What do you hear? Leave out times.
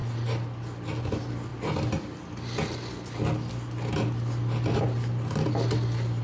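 Hunting knife blade whittling a wooden stick, each stroke a short scrape as a shaving peels off.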